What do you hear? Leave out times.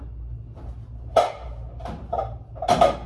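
Ceramic plates clinking and knocking against each other as they are handled and stacked, in irregular sharp clatters, over a low steady hum.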